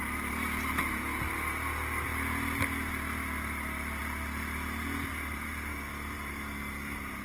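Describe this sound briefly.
ATV engine running steadily on a rough rocky trail.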